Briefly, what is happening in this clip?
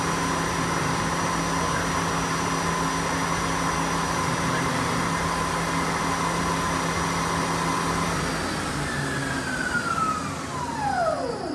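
Mori Seiki ZL-35 CNC lathe spindle spinning its 12-inch three-jaw chuck at speed, a steady whine and whir from the spindle drive.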